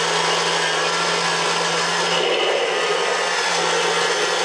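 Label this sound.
model engine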